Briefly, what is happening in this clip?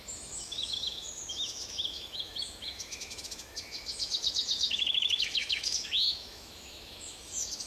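Songbirds singing and chirping outdoors, many short high calls overlapping.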